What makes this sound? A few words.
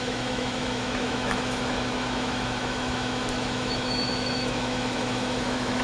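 motor hum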